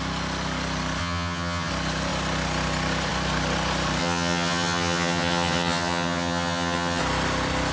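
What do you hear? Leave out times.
Walk-behind rotary tiller's small engine running steadily under load as its tines churn the soil, growing gradually louder as it comes closer.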